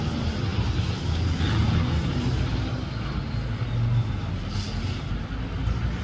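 An off-road 4x4's engine revving hard under load, its revs wavering.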